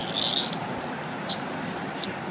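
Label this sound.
cicada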